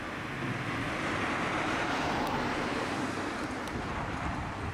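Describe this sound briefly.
Road traffic on a narrow city street: motor vehicles passing one after another, each swelling and fading.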